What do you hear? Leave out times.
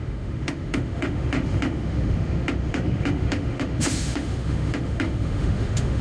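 A hammer tapping a screwdriver driven against a wheel hub's metal dust cap to pry it off.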